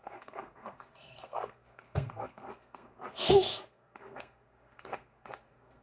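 Plastic stylus scratching and clicking against a toy magnetic drawing board as a picture is drawn: a scatter of short, light scrapes and ticks.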